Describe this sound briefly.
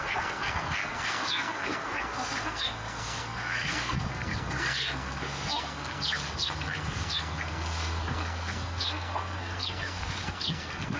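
Domestic ducks quacking again and again with short calls while swimming, over a low, steady hum.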